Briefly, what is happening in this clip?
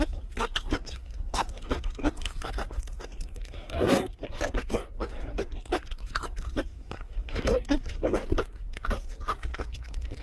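Close-miked mukbang eating sounds: wet chewing and crunching of sauce-marinated eggs, with sauce squelching and plastic gloves crinkling as gloved hands work in the bowl, in a dense run of small clicks and crackles with a few louder bursts. A steady low hum lies under it.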